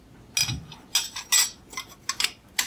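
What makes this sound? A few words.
scrub brush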